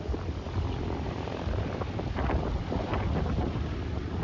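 Boeing B-17G Flying Fortress's Wright R-1820 Cyclone radial engines running at taxi power as the bomber taxis. The sound is a steady, loud, low propeller-and-engine rumble.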